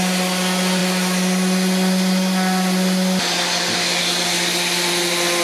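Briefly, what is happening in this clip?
Electric random orbital sander running steadily with a hum and a hiss, sanding red oak.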